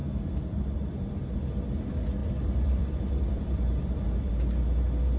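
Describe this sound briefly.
Cabin noise inside an Embraer 190 on final approach, heard near its wing-mounted GE CF34 turbofans: a steady, loud low rumble of engines and rushing air, with a faint steady whine above it.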